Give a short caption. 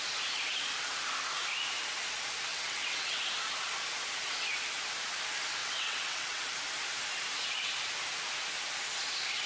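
Spring woodland ambience.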